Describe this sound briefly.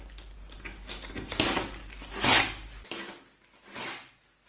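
Packing tape being peeled and ripped off a cardboard box, in several short rips with cardboard rubbing.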